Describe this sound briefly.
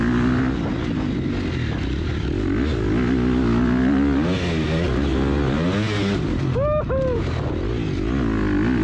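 Husqvarna FC four-stroke single-cylinder motocross bike engine heard close up from on the bike, revving up and falling back over and over as the throttle is opened and closed.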